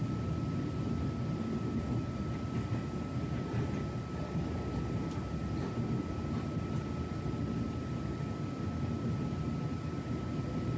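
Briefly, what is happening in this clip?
Cabin noise of a TRA Tze-Chiang push-pull express passenger car running on the line.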